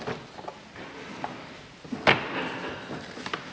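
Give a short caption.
Hard plastic knocking and clicking as a Peugeot 407's air filter housing lid is pressed and fitted back into place.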